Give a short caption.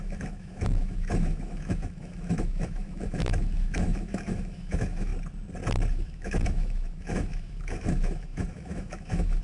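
Water slapping and rushing against a Sunfish sailboat's hull, heard through a waterproof camera housing mounted on the boat.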